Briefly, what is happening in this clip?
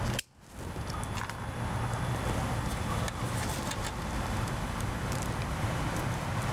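A steady low rumble.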